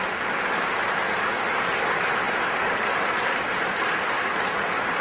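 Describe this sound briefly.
Audience applauding: many people clapping in a dense, steady stream that starts abruptly.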